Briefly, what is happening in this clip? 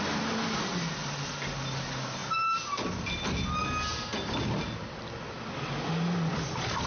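Wittke Starlight front-loading garbage truck on a CCC LET2 chassis working.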